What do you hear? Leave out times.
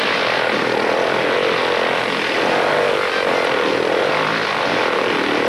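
Motorcycle engines running and revving inside a steel mesh globe of death, the engine note rising and falling.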